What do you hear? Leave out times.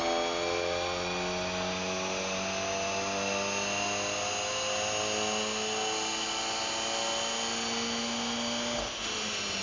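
Car engine running a full-throttle pull on a chassis dynamometer.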